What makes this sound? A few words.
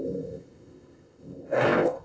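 car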